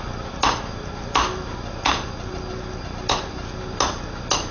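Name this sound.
hammer on anvil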